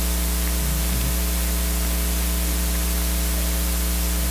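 Steady electrical mains hum with a constant hiss underneath.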